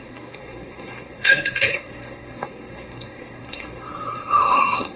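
Metal fork clinking against a Corning Ware Pyroceram dish: two sharp clinks about one and a half seconds in, a few faint ticks, then a scrape with a steady high tone lasting about a second near the end.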